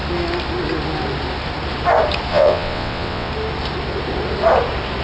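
A dog barking three times: two short barks close together about two seconds in and one more near the end.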